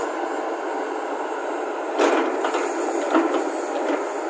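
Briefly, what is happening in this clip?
Hyundai 220LC hydraulic excavator running steadily.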